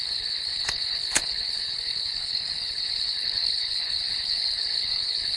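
Crickets trilling steadily in a faint, unbroken high-pitched chorus. Two faint ticks sound about a half and one seconds in.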